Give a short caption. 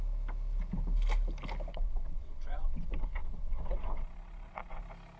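Steady wind rumble on the microphone of a kayak-mounted action camera.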